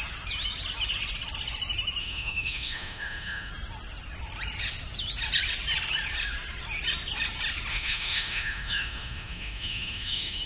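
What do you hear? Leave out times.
A dense chorus of crickets makes a steady, high-pitched trill without a break. Over it, birds call again and again in short phrases, some with falling whistled notes.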